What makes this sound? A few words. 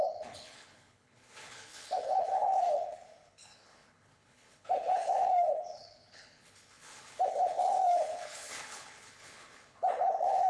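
dove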